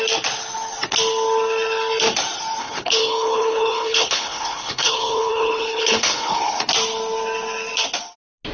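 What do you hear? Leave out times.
Dot matrix printer printing line after line.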